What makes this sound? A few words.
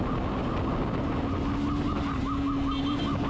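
police siren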